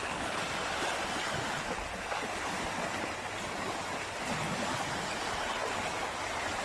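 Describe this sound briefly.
Choppy wind-driven river waves washing and splashing in a steady rush.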